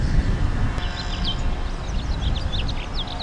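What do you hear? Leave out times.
Birds chirping.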